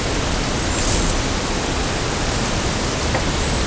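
Steady, even hiss of the recording's background noise, with two faint high squeaks about a second in and near the end.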